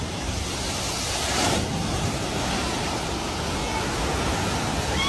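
Floodwater churning and splashing in a steady rush as a pickup truck drives through it, with a louder surge about one and a half seconds in.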